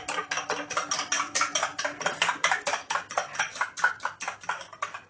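A fork beating eggs with salt in a bowl: rapid, even clinking of the fork against the bowl, about eight or nine strokes a second.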